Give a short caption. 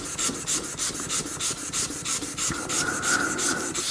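Hand sanding a dark hardwood board with 320-grit sandpaper on a sanding block.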